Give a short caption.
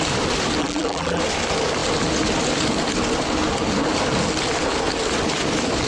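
Steady rushing noise of a fat bike towing a two-roller snow groomer over a snow trail, with a faint steady hum underneath.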